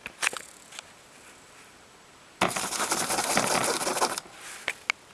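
Newspaper cage lining rustling and crinkling for about two seconds near the middle, the loudest sound here. Scattered sharp clicks and taps come before and after it.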